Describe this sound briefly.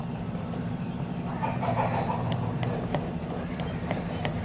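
Silicone spatula stirring thin cake batter in a glass bowl: soft wet swishing with scattered light clicks against the glass, over a steady low hum.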